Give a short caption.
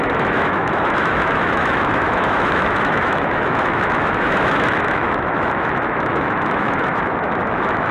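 Steady rush of wind and propeller-driven motor noise picked up by a camera on board a flying radio-controlled fixed-wing airplane.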